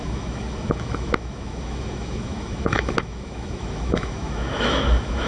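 Handling noise from a small die-cast model airplane turned in the fingers: about five small sharp clicks spread over a few seconds, with a soft rustle near the end.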